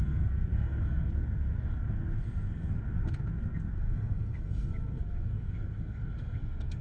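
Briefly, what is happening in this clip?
Engine and road noise of a moving car heard from inside the cabin, a steady low rumble.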